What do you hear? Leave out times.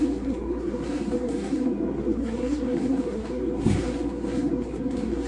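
Air fryer running with a steady electric hum and a fixed whine.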